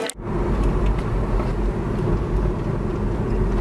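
City street noise with road traffic: a loud, steady low rumble that cuts in suddenly about a third of a second in.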